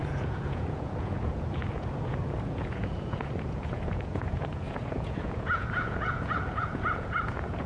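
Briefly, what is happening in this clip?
Footsteps and faint rustle while walking outdoors.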